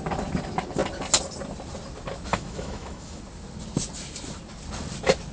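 Scattered light clicks and taps, a few sharper ones spread through, over a low background: small handling noises.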